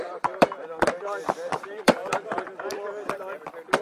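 Hurleys striking balls and balls bouncing on tarmac during a hurling drill: a quick, irregular run of about fifteen sharp knocks, with voices in the background.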